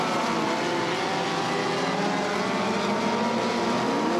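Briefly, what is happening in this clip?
Several DII midget race car engines running hard together on a dirt oval, their pitches overlapping and rising and falling as the cars go round.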